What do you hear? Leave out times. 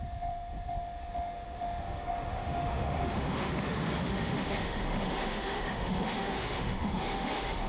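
Level-crossing warning bell ringing steadily.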